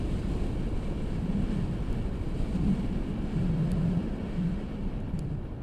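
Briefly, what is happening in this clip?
Wind buffeting an action camera's microphone in a tandem paraglider's airflow.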